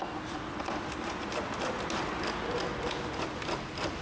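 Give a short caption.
Irregular run of sharp clicks and light metallic taps from a hand tool working the hose clamps on a car engine's air intake duct.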